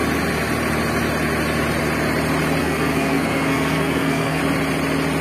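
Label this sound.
engine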